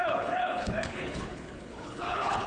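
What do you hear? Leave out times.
Boxing gloves and kicks landing in a K-1 kickboxing bout: sharp thuds at irregular intervals, amid shouting voices.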